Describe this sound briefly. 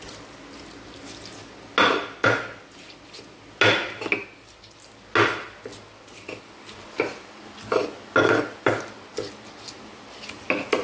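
Stone pestle knocking against a stone mortar while crushing and mixing chopped tomato and shallots.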